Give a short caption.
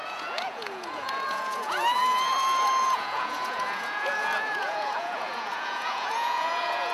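Large roadside crowd cheering, many voices shouting and calling out at once, growing steadily louder.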